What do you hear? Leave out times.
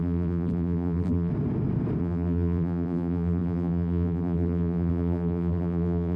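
Steady cabin noise of an Airbus A220-100 in flight: a dense low rumble from its Pratt & Whitney PW1500G geared turbofans and the air rushing over the fuselage.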